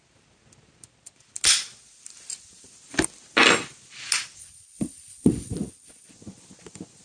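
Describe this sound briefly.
Brass Master Lock No. 150 padlock and its picking tools being handled.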